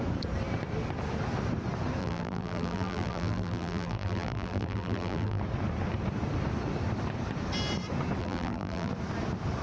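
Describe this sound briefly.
Fireworks barrage: many aerial shells bursting in close succession, a continuous heavy rumble with sharp cracks standing out throughout.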